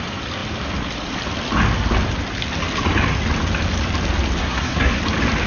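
Fountain water splashing steadily from spouts into a stone basin, with a low rumble of wind buffeting the microphone that grows louder about two seconds in.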